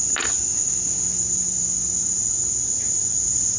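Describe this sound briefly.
A steady, high-pitched insect chorus runs throughout. Over it, a hammer strikes a steel socket used as a drift on the chainsaw's aluminium crankcase half.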